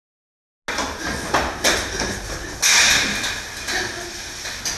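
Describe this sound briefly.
Footsteps and knocks on stairs, a series of short irregular thuds.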